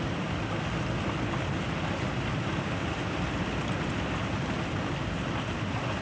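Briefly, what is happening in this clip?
Rain falling in a thunderstorm.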